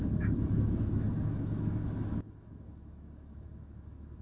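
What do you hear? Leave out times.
Low rumble of a small canal tour boat's engine and propeller under way, heard inside its wooden cabin.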